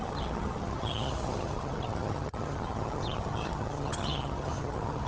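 Outdoor ambience: a steady hiss with a low rumble, and short high chirps of small birds every second or so.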